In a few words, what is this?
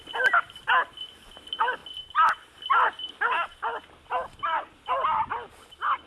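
dog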